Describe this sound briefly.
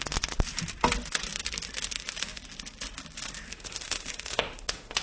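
Wood fire crackling in an open fireplace, with irregular sharp snaps and pops from the burning logs.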